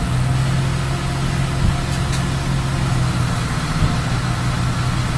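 Hot air rework station blowing with a steady hum while it heats a phone CPU at about 370 °C to reflow the solder balls beneath it.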